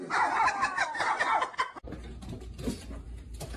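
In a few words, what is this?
laughter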